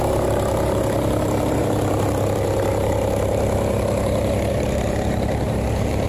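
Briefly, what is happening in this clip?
A boat's engine running steadily with a low drone, with churning water rushing around the hull.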